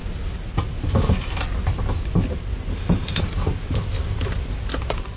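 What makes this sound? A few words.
clicks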